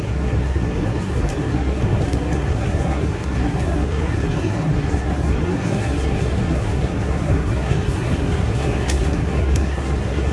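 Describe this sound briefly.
Diesel engines of a Class 180 Adelante multiple unit running.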